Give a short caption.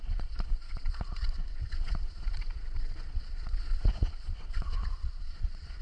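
Downhill mountain bike descending a rough, rocky trail at speed: a steady low rumble with constant irregular clattering and knocks from the tyres, suspension and frame hitting rocks and roots.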